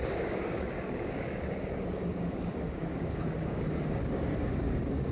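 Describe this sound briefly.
Steady road and engine noise of a car driving in town traffic, slowly growing louder.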